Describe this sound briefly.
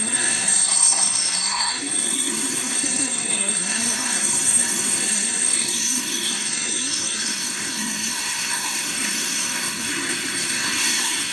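Freight train rolling past, its steel wheels rumbling and clattering on the rail, with several high, thin wheel squeals whining over it.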